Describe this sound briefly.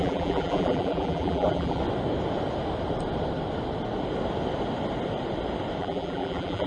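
Ocean surf surging and breaking against a rock ledge.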